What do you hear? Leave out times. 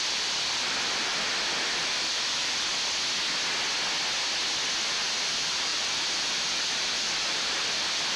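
F/A-18 Hornet's jet engines running at high power during an afterburner ground test. The sound is a steady, very loud rush that overloads the microphone into an even hiss.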